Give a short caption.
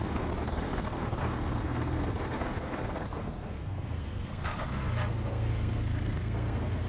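Motorcycle engine running while riding, with wind rushing over the microphone.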